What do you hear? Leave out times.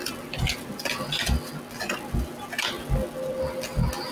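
Oracle cards being drawn from the deck and laid down on a tabletop: a string of faint, irregular taps and clicks.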